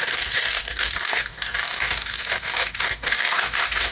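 Plastic ration packets crinkling and rustling as they are handled, a dense run of small crackles with no pause.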